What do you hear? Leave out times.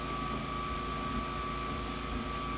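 Hydro jetter's engine-driven high-pressure pump running steadily at constant speed, an even drone with a steady high whine over it.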